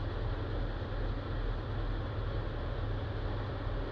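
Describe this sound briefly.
Engine of a small tracked farm vehicle running steadily at a constant speed, a low throbbing rumble.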